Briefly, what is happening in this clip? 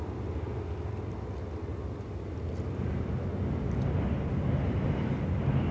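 Distant train crossing a bridge over open water.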